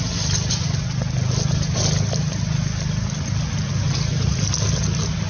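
Steady low rumble, like a distant engine or traffic, with faint high chirps or rustles now and then.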